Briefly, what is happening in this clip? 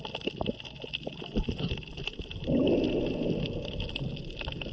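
Underwater ambience picked up by a snorkeler's camera underwater: muffled water noise full of small crackles and clicks.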